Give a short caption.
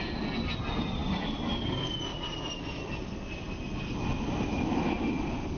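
A-10 Warthog flying low overhead, its twin TF34 turbofan engines making loud, rushing jet noise. A high whine slides steadily down in pitch as the aircraft passes over and moves away.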